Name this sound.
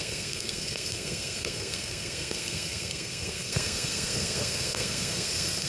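campfire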